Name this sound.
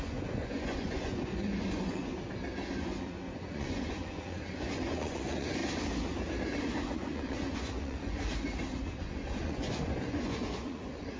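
freight train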